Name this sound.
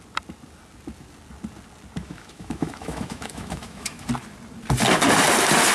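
horse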